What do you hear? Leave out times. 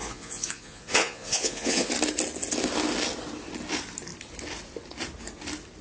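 People eating pani puri: crisp fried puri shells cracking and crunching between bites, with clinks of plates and utensils.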